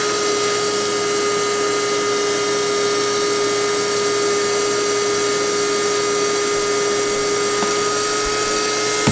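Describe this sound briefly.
Wet/dry shop vacuum running steadily, a constant motor whine over airflow hiss.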